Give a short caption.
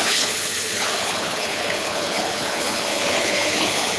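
Festool mobile dust extractor running steadily, its hose sucking fine dust out of the inside of a switched-off spindle moulder.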